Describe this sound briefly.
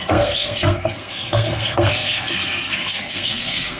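Caged domestic canaries chirping and singing in quick, high-pitched trills without a break.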